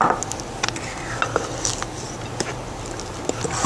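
A utensil clicking and tapping against a bowl while stiff ice cream is folded and swirled, in a few scattered light strokes with one sharper click about a quarter second in.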